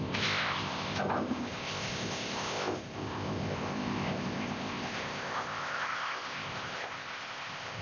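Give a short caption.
Nissan Frontier PRO-4X pickup's V6 engine running under throttle as it drives through a muddy water crossing, with water and mud splashing from the tyres.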